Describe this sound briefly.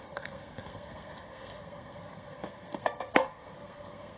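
A small cardboard box being handled and opened, with scattered light clicks and scrapes.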